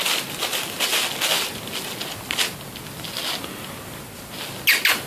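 Thin black plastic bag rustling and crinkling in short scrunches as a cat shifts its paws on it, with two sharp crackles close together about five seconds in.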